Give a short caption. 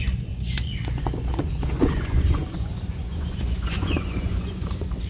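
Soil being tossed by hand into the hollow of a mud stove, heard as scattered soft knocks and pattering.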